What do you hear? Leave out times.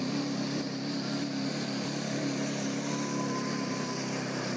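Diesel pickup truck, a Chevrolet Silverado HD with the Duramax V8, at full throttle pulling a weight-transfer sled in the 2.6-inch turbo diesel class.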